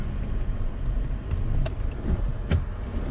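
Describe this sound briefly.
Toyota Tacoma pickup's engine running at low, steady revs as the truck crawls over a rocky trail, with scattered clicks and knocks from the rocks and the truck body.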